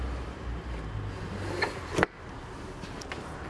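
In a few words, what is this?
power window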